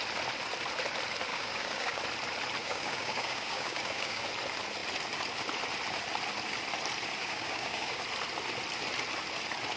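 Stream water rushing steadily through a mesh fish net set in the current, an even, unbroken sound.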